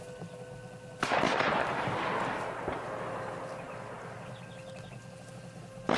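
Two loud blasts of heavy weapons fire on a village, about five seconds apart, each a sharp crack followed by a long rolling echo that dies away over a couple of seconds. A few faint distant shots sound between them.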